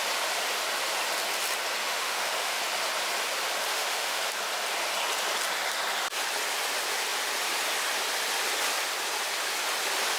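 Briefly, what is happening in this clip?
Stream water rushing steadily over rocks and a small cascade, an even, unbroken hiss.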